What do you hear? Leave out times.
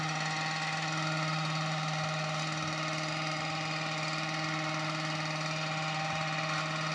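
Hedge trimmer running at a steady, constant high pitch as it cuts shrubs.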